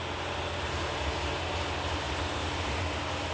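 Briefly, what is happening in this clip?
Sewer vacuum truck suctioning a catch basin through its rigid leader tube: a loud, steady rushing of air and water with the truck's engine humming beneath.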